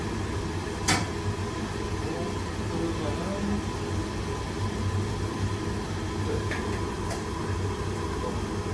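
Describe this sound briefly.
Steady roar of a commercial wok range burning under a wok of boiling jjamppong broth.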